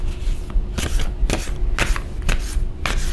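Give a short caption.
A deck of oracle cards shuffled by hand in an overhand shuffle.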